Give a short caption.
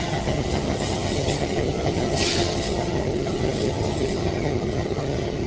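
Keikyu Series 600 electric commuter train running past on an elevated track.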